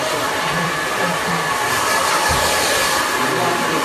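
Handheld hair dryer running steadily, blowing loose cut hair off the client after the haircut: a continuous rush of air with a faint steady motor whine.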